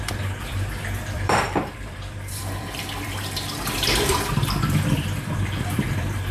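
Kitchen clatter of a pot and utensils: one sharp clank about one and a half seconds in, with a smaller knock right after, then softer clattering and scraping. A steady low hum runs underneath.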